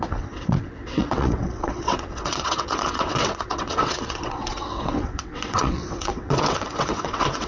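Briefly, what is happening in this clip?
Handling of a trading card in a plastic sleeve and a clear hard plastic card holder: crinkling and rustling of plastic with several sharp clicks.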